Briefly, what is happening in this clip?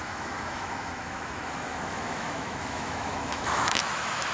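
Steady road traffic noise from cars passing on a highway.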